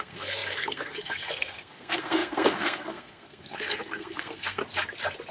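Juice trickling and dripping through small holes punched in a plastic jar lid into an aluminium pot, faint, in two spells with a short lull between.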